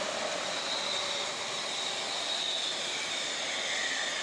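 A tarp-loaded Mitsubishi Colt L300 pickup and a truck behind it drive past, engines running steadily amid road noise. A high whine slowly falls in pitch.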